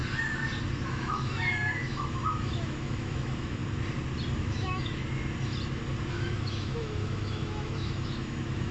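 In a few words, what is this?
birds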